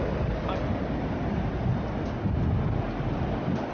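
Melted butter sizzling steadily in a cast-iron skillet on a propane camp stove, with wind rumbling on the microphone.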